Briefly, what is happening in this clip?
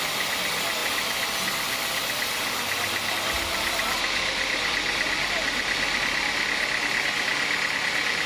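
Band sawmill running, its blade cutting lengthwise through a squared teak beam: a steady high tone over continuous hiss.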